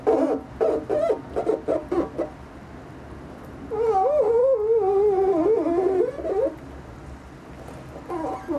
Milano, Italy - into the plastic slide
recorder put into a plastic tube, used as a slide in the amusement park for children. raining outside, recording sounds of rain and of myself when dabbing on the tube with fingers.